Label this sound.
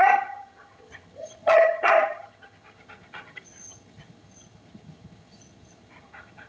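dog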